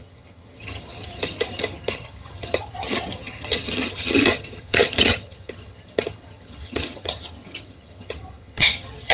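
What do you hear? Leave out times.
Irregular clicks, rustles and light clatters of hands handling wires inside an opened battery charger and shifting its metal chassis.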